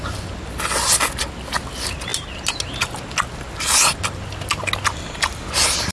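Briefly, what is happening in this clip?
Eating sounds of grilled frog and rice: irregular sharp clicks of chewing and mouth noises, with a few longer hissing sounds and spoons scraping on plates.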